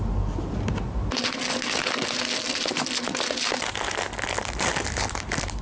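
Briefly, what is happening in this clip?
Crinkly plastic sweet wrappers and snack bags being crumpled and torn open, in bunches of rustling and crackling with a few quieter stretches between.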